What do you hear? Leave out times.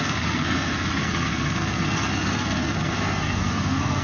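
John Deere 8875 skid steer's diesel engine running steadily as the machine drives across the field.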